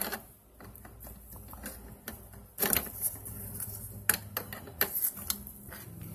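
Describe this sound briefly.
Irregular metal clicks and light knocks of pliers working the compression nut of a toilet shut-off valve as it is tightened onto the supply pipe.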